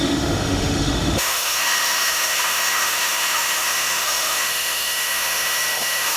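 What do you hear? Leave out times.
Bench grinder running with a wire wheel, a Mugen heptagon steel wheel nut held against it and wire-brushed: a steady machine hum with a hissing scrub and whining tones.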